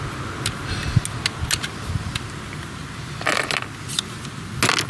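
Irregular sharp metallic clicks and clinks of hand tools and small screws being worked in a car's engine bay, with two short clusters of clinks about three and a half and five seconds in.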